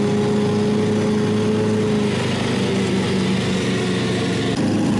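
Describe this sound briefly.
Single-cylinder 4-horsepower Briggs & Stratton engine of a vintage Rugg riding mower, fitted with a muffler, running steadily as the mower drives over grass.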